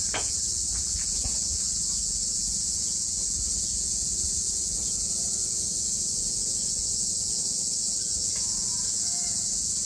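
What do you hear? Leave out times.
A steady, high-pitched chorus of insects going on without a break.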